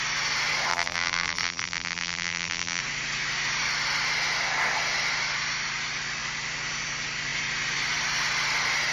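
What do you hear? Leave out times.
Pressure-washer jet blasting against a brick wall.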